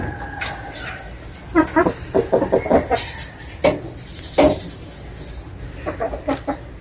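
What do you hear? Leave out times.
Chickens clucking.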